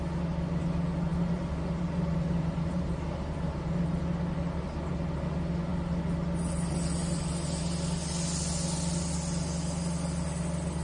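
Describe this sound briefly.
The car ferry's MWM diesel engine running steadily, a low drone heard inside the wheelhouse.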